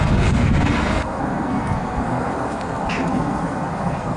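Wind buffeting the microphone with a low rumble, cutting off abruptly about a second in to a quieter outdoor background with a brief faint chirp about three seconds in.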